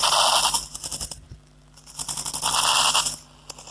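Clear plastic poly bag crinkling and rustling under a person's hands, in two bouts about two seconds apart, then a few faint ticks.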